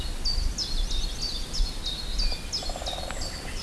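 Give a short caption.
Several small songbirds singing and chirping.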